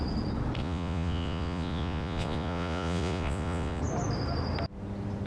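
A small songbird singing: a short phrase of high notes stepping down into a fast trill, heard at the start and again about three seconds in, with a couple of sharp clicks between. Near the end the sound cuts off abruptly to a quieter background with a steady low hum.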